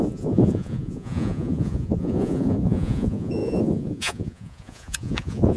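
Rustling footsteps through dry prairie grass, with a few sharp clicks in the second half and a short faint beep midway.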